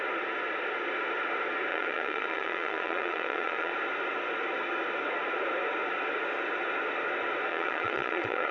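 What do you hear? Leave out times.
CB radio tuned to 27.285 MHz AM playing a steady hiss of static through its speaker.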